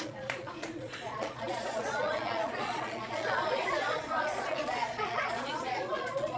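A roomful of children chattering, many voices talking over one another with no one voice standing out.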